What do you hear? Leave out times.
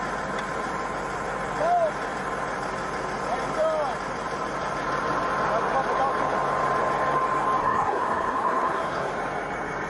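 Roadside vehicle noise from a stopped semi-truck and passing traffic, picked up by a police body camera.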